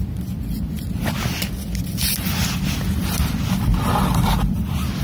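Close handling of firecrackers and their packaging: short scrapes and rustles with a few sharp clicks, the loudest a little under halfway through, then a brief rustling stretch.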